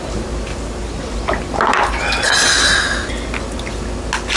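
Tableware clattering during a meal: scattered clicks of utensils on dishes, with a louder clatter about two seconds in followed by a brief ringing scrape.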